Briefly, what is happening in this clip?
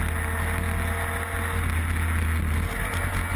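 Onboard sound of a classic racing sidecar outfit at full speed: the engine running hard under a heavy wind rumble on the microphone, its note rising and falling through the gears.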